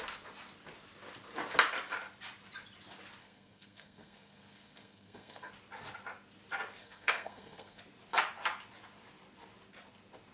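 Hands handling a motorcycle helmet and a headset speaker while fitting it inside: irregular clicks, taps and short rustles, the sharpest about one and a half seconds in.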